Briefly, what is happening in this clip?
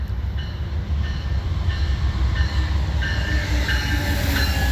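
Amtrak passenger train passing at speed.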